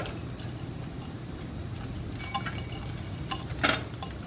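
Light clinks and taps of a ceramic serving dish and fingers against a frying pan while chopped onion is pushed into the pan by hand: a few short scattered clicks, the strongest about three and a half seconds in, over a low steady hum.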